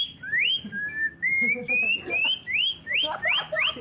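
A boy whistling by mouth in imitation of a songbird's call: a run of quick upward-sweeping whistles, about three a second, with a stretch of longer, flatter notes in the middle.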